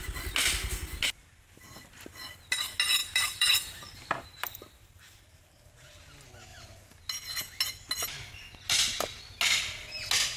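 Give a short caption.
Heavy butcher's knife chopping beef on a wooden log chopping block.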